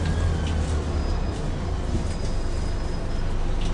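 Interior noise of a moving Scania CN280UB city bus: a steady low engine drone with road noise and a few brief rattles from the cabin fittings.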